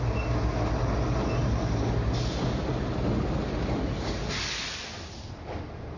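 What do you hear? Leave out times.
A train at the station gives a steady, loud low rumble.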